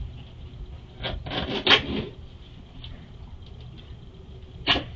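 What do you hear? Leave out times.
Plastic mailer bags crinkling and cardboard boxes rustling, scraping and knocking as a stack of packages is handled, in irregular bursts with a few sharper knocks. Heard through a security camera's microphone.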